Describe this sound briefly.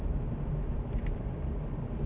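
Steady low rumble of a car's engine and tyres heard from inside the cabin, cruising in third gear at about 30 to 40 km/h.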